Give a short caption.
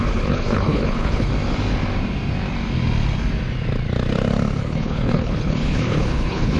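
A Honda dual-sport dirt bike's single-cylinder engine, heard from on board, pulls steadily under load as the bike climbs a dirt track. The engine note stays loud and even, without big revs up or down.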